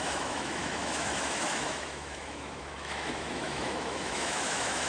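Ocean surf breaking and washing up the beach in two surges, with a quieter lull about one and a half to two and a half seconds in.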